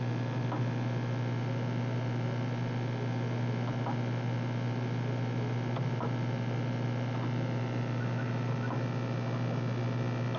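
Steady electrical mains hum with a handful of faint clicks scattered a second or more apart, the clearest about five and a half seconds in.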